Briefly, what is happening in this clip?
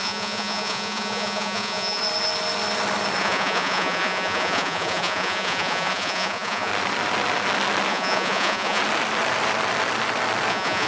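XK X380 quadcopter's brushless motors heard from the onboard camera.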